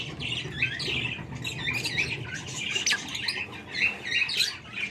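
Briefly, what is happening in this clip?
Several Fischer's lovebirds chattering: a dense, unbroken stream of high-pitched chirps and squawks.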